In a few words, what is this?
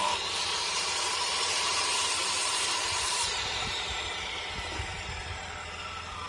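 miter saw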